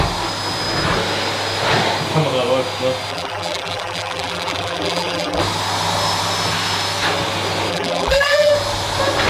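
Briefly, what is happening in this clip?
Canister vacuum cleaner running steadily with a constant motor hum and a thin high whine, with occasional short knocks as it is worked over a tiled floor.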